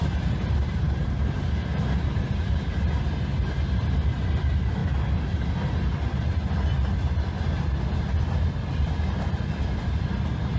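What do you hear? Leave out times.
Freight train of open gondola wagons rolling past, a steady, unbroken rumble and rattle of steel wheels on the rails.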